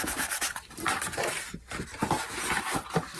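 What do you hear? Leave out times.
Hands rubbing and pressing a cardstock gift box to bond its glued corners: soft paper rustles and scrapes with a few light taps.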